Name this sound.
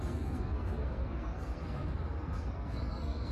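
outdoor ambience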